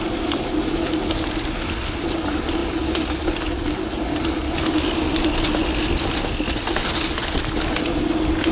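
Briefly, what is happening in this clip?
Mountain bike rolling over a dirt singletrack trail: steady tyre rumble and rattling from the bike.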